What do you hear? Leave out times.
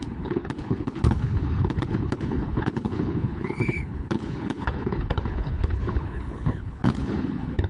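Fireworks display: a dense, continuous run of aerial shell bursts and crackles.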